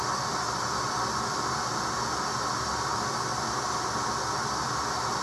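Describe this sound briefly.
Vacuum cleaner running steadily, used to suck lint out of a gas dryer: a loud, even noise with no change.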